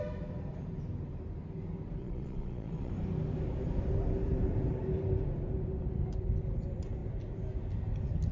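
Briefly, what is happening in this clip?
Motorcycle oil dipstick cap broken loose with cutting pliers.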